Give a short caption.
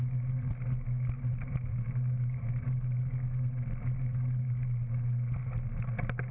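Steady rumble of wind and tyre noise on a bike-mounted action camera as a Scott full-suspension mountain bike rolls over pavement.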